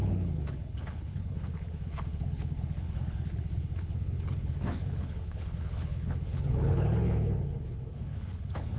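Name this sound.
pickup truck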